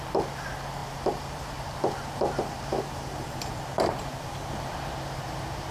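Screwdriver and wrench clicking and knocking against a small bolt and cap nut as it is tightened onto a plastic rudder foot pedal: about eight sharp, irregular clicks, the loudest about three and a half seconds in.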